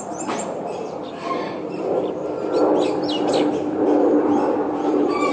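Birds chirping in short, quick calls, with a steady low hum and a rushing noise coming in about halfway through.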